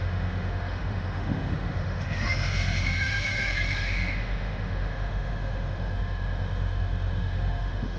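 Hull Trains Class 180 diesel multiple unit moving slowly along a station platform, its engines giving a steady low hum. Its wheels squeal, a wavering high-pitched squeal for about two seconds starting some two and a half seconds in.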